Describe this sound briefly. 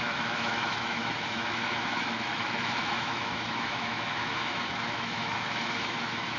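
Air ambulance helicopter running on its helipad before lift-off: the turbine engines and turning rotor make a steady whine over a constant rush of noise, holding the same pitch and loudness throughout.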